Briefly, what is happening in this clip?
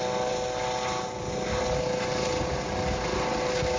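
Rescue helicopter hovering overhead during a cable hoist: steady rotor noise with a high turbine whine.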